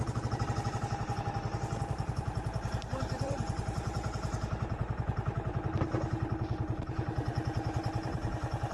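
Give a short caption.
Small boat engine running steadily, with a fast, even beat of firing strokes.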